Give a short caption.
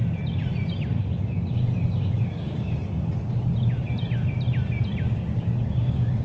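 Eastern wild turkeys gobbling.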